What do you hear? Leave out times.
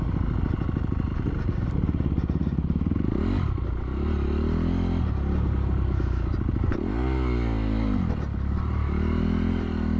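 2017 Honda CRF250R's single-cylinder four-stroke engine running under load on an off-road trail, its pitch repeatedly rising and falling with throttle and gear changes.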